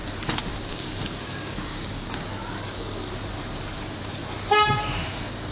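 A single short vehicle horn toot about four and a half seconds in, over a steady background hum; a faint click sounds under half a second in.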